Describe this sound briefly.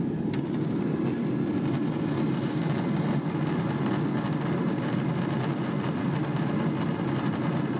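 Passenger aircraft's engines and runway rumble heard inside the cabin during the takeoff roll.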